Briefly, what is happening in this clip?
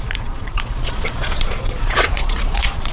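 Close-up eating of spicy crayfish: shells cracking and snapping irregularly as they are peeled by hand, mixed with biting and chewing.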